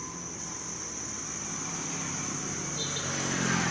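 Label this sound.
vehicle engine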